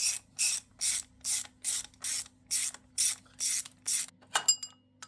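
Hand ratcheting driver turning a bolt on an engine's belt tensioner: about a dozen short ratcheting strokes at a steady pace of roughly two and a half a second. Near the end it stops, and a metallic clink with a brief ring is followed by a few light ticks.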